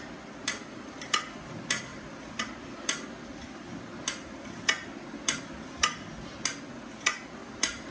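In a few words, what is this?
knocking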